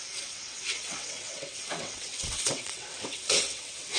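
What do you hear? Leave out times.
A large knife chopping and cutting a giant trevally on a wooden block: a few scattered knocks of the blade on the wood.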